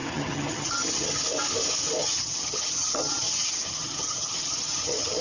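Ginger-garlic paste and fried onions sizzling in hot oil as they are stirred with a metal slotted spoon in an aluminium pot. The sizzle swells about a second in, is loudest briefly, then settles to a steady frying hiss.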